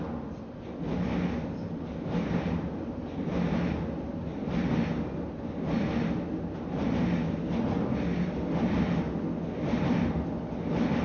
Norrmalm, Stockholm, Suecia - trains, cars and water
Creuament de camins, ponts i transports.
Crossing roads, ports and transport.
Cruce de caminos, puentes y transportes.